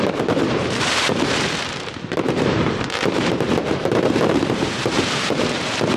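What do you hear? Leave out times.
Aerial fireworks display: a dense, continuous barrage of shell bursts, with loud bangs running into crackling stars.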